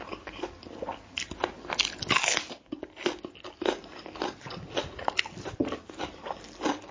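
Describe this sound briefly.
Close-miked eating: repeated crisp crunching bites and chewing of raw vegetables, including a raw bitter melon, eaten with rice and chili sambal.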